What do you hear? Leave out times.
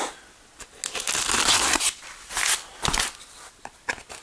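A knife slicing open a cardboard mail package: irregular scraping and tearing of cardboard and tape, with some crinkling, in short bursts.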